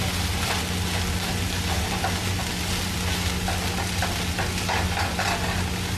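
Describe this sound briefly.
Diced onions, carrots and peas frying in butter in a nonstick pan, sizzling steadily.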